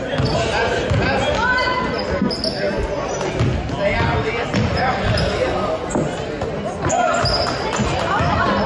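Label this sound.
basketball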